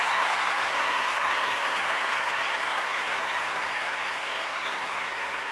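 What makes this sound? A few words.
applause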